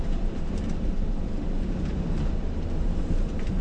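Mercedes Sprinter van driving on a rough road, with a steady low rumble and a few light ticks and knocks scattered through it.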